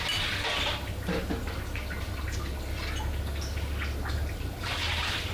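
Noodle soup being eaten with spoons from bowls: short wet slurps and the odd spoon tap on a bowl, scattered through, over a steady low hum.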